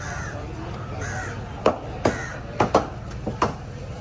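Crows cawing repeatedly. In the second half, about five sharp knocks of a long knife striking the wooden chopping block as tuna is cut; the knocks are the loudest sounds.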